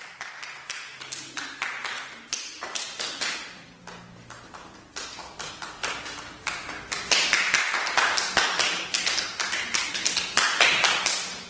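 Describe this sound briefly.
Body percussion.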